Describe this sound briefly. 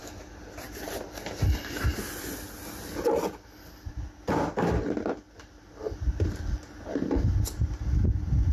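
Close-up handling noise: irregular clicks, knocks and low bumps of objects being picked up and moved about.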